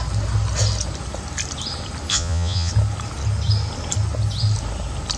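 A bird calling in a run of short, high chirps, repeated every half second to a second, with small clicks and a low pulsing throb underneath.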